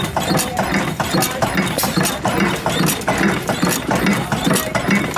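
Samson Iron Works single-cylinder stationary gas engine with twin flywheels running, making a steady, even rhythm of knocks.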